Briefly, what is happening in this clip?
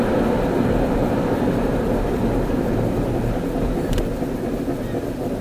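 Road and engine noise inside a moving car's cabin: a steady low rumble that fades gradually as the car slows.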